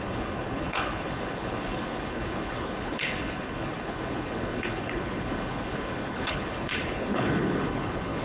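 Snooker balls clicking: a sharp click of the cue tip striking the cue ball about half a second in, a second sharp click as the cue ball strikes the reds a couple of seconds later, then several fainter clicks of balls touching. A brief soft murmur near the end.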